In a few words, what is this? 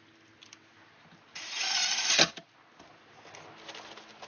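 cordless driver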